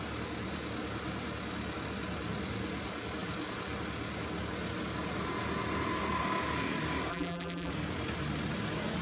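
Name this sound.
truck engine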